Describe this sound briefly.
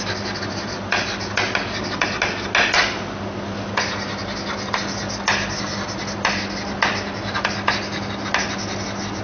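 Chalk writing on a chalkboard: irregular sharp taps and short scratches as each letter is struck and drawn.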